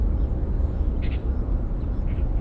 東三湖, 三湖村 Xihu Township - next to the high-speed railway
A variety of birds call, traffic sound, next to the high-speed railway, Binaural recordings, Sony PCM D100+ Soundman OKM II